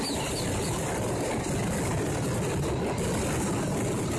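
A rapid, unbroken barrage of fireworks exploding, the bangs running together into one continuous, very loud din.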